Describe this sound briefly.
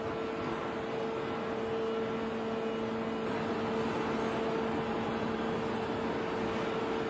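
Steady industrial drone of a large hydraulic forging press and its pump units, a constant hum over machine noise with no hammer blows.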